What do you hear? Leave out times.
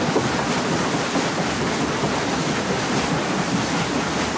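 Steady rush of water driving a turning wooden waterwheel.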